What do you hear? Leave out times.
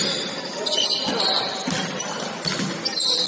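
Indoor basketball game on a hardwood court: a basketball bouncing irregularly on the floor, short high sneaker squeaks, and players' distant voices, all ringing in a large gym hall.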